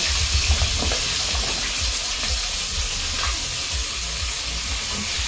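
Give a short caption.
Chicken frying in hot grease in a skillet: a steady sizzle.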